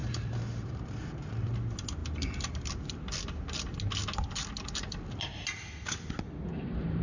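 Socket ratchet clicking in irregular runs of sharp metallic clicks as the 14 mm oil drain plug is worked loose.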